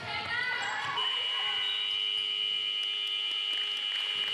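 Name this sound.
buzzer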